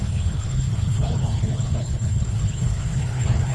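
A steady low rumble with faint, indistinct chatter over it and a thin, steady high whine.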